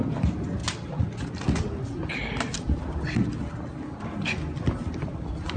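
Scattered sharp clicks and knocks from a two-person sword form, as practice swords strike and feet step on stone paving. The loudest knock comes about three seconds in.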